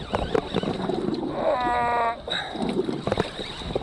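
Wind buffeting the microphone and sea water slapping against a small boat's hull, with scattered handling knocks. About halfway through, a short steady tone lasts under a second.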